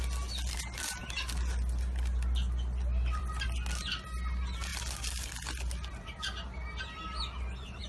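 Plastic snack packet crinkling and rustling in irregular bursts as a caged monkey handles it, with small birds chirping in the background.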